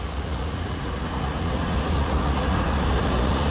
Den Haag, Kneuterdijk, Den Haag, Nederland - Kneuterdijk
Binaural recording.
General atmosphere on the Kneuterdijk in The Hagues.
Zuid-Holland, Nederland, 4 April 2014